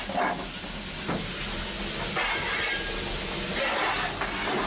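A fireman's steel shovel scraping into coal on the footplate's shovelling plate and swinging it into the firebox, a few scrapes and clinks of lumps, over the steady hiss of the BR Standard Class 2 steam locomotive 78022.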